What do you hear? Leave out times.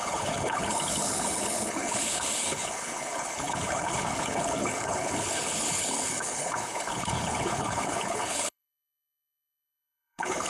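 Underwater noise: a steady crackle of many small clicks, with short bursts of hiss such as a diver's exhaled bubbles.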